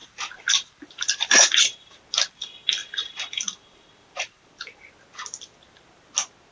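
Close mouth sounds of a person chewing Maggi instant noodles: irregular short wet clicks and smacks, loudest in a cluster about one and a half seconds in, then sparser.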